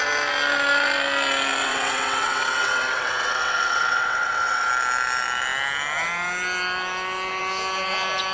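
Radio-controlled model airplane's motor whining steadily, its pitch sliding slowly down, then rising and settling into a new steady tone about six seconds in.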